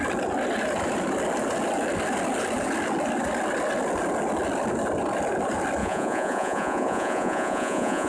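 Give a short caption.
Wheels rolling over rough, sand-covered asphalt.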